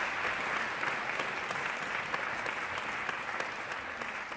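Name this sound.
applause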